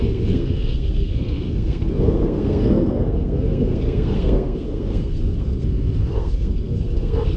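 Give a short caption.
Loud, steady wind rumble on an action camera's microphone as a Specialized Enduro mountain bike rides fast down a dirt trail, with the tyres running over dirt and the bike rattling underneath.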